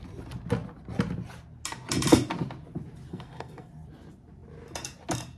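Scattered clicks, taps and rustles of cables and plugs being handled, with the loudest cluster about one and a half seconds in.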